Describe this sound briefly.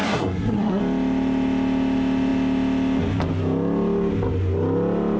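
Supercharged V8 of a Shelby Super Snake F-150 revving through its exhaust.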